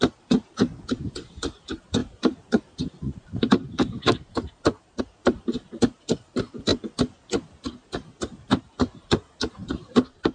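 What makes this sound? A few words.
pounding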